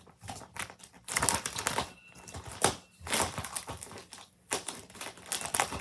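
Plastic binder sleeves and trading cards rustling and crinkling as they are handled and pages are flipped, in irregular bursts with short pauses.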